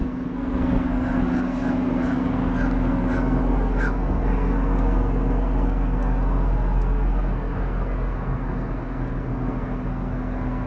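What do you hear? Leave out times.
2006 Dodge Charger's 3.5-litre High Output V6 idling steadily.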